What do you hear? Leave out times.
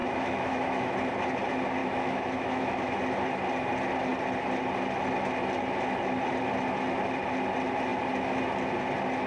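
Cincinnati milling machine running steadily with a constant hum and held tones, its angled cutter cutting a semi-hemispherical ball socket into steel while the rotary table turns the part.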